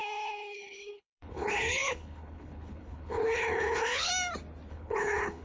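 Domestic cat meowing three times: a short rising meow, a long drawn-out meow that bends upward at the end, and a short final one. Before them a steady, held high-pitched call sounds for about a second and cuts off abruptly.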